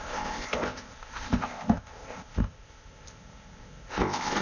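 Used engine oil splashing into a plastic five-gallon bucket as it pours from a truck's sump drain, with several sharp knocks as the buckets are handled and swapped under the stream in the first few seconds. The splashing grows louder about four seconds in.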